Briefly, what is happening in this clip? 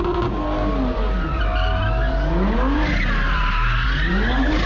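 Toyota Supra doing donuts.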